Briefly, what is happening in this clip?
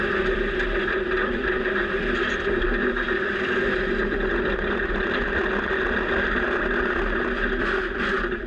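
Panzer I tank's engine running, heard from inside the crew compartment.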